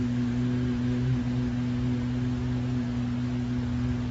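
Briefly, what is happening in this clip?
A woman humming softly with closed mouth in bhramari (bumblebee breath).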